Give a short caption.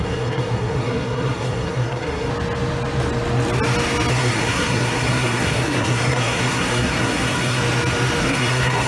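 Table saw with a stacked dado blade.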